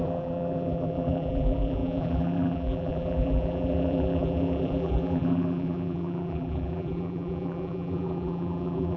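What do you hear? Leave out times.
Honda CB650R's inline-four engine running on the move, its pitch climbing and dropping back about half a dozen times with throttle and gear changes, over a steady rush of wind and road noise.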